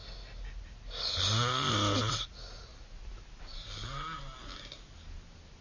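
A person asleep in a bunk bed snoring, one snore about every two and a half seconds. The loudest and longest snore comes about one and a half seconds in, a fainter one about halfway through.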